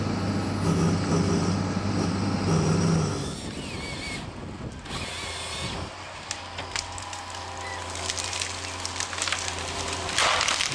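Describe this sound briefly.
Forestry machine engine running steadily with shifting hydraulic and crane sounds, heard through a machine's cab.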